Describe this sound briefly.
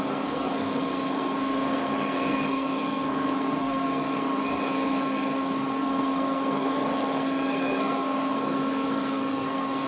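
Edge ONE fractional CO2 laser running during treatment.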